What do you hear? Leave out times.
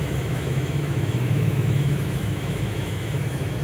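Cordless VGR beard trimmer running with a steady low buzz as it cuts along a beard.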